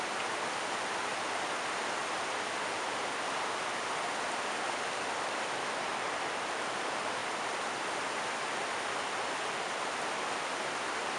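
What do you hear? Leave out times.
River rapids: water rushing steadily over and between rocks, an even, unbroken rush.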